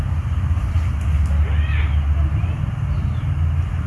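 Steady low rumble of an electric fan's air buffeting the microphone, with one short high-pitched chirp, rising then falling, about halfway through.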